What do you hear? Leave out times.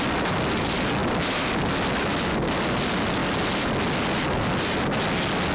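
Heavy wind noise on a camera microphone on a racing bicycle moving at about 40 km/h: a loud, steady rushing roar.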